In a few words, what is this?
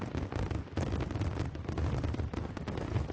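fireworks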